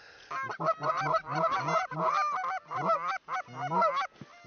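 Canada goose honks and clucks, many overlapping, starting about half a second in. After a brief pause near the end they turn into a quick, evenly spaced run of short clucks.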